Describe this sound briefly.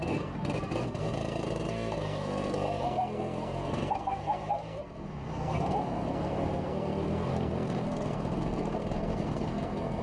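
1988 Yamaha RD135Z two-stroke motorcycle engine running under way.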